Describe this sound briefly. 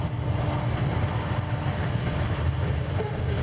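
Pacific National freight train passing close by.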